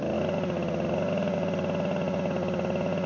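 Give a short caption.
Two-stroke chainsaw engine idling steadily.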